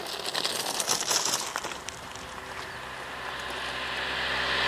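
A car approaching along the road, its engine hum and tyre noise growing steadily louder through the second half. In the first two seconds, crunching and clicking from a mountain bike pulling onto the gravel shoulder.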